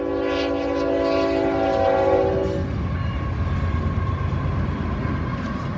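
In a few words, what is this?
locomotive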